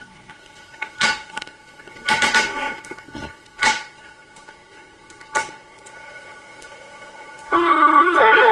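Junghans mantel clock movement ticking, with a few louder clicks, then about seven seconds in its hammers start striking the chime rods: a new ringing note roughly every half second, each ringing on under the next.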